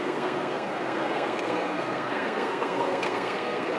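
Steady, unchanging rushing background noise with a faint hum: the ambient machinery and ventilation of a café.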